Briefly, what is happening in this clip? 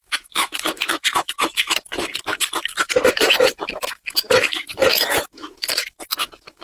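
Close-miked mouth sounds of chewing beef bone marrow, mixed with a thin stick scraping marrow out of the bone: a dense, irregular run of short clicks and smacks.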